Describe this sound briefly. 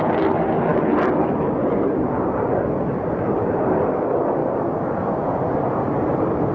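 McDonnell Douglas F-15 Eagle's twin turbofan engines on an afterburner takeoff roll, lift-off and climb-out.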